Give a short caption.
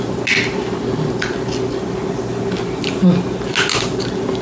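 Crab leg shells cracking and snapping as they are broken open by hand.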